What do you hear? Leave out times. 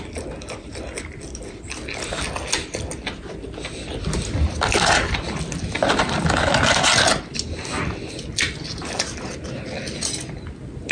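Close-up eating sounds: a person biting and chewing a Big Mac and McDonald's french fries, many short mouth clicks with a few louder bites scattered through.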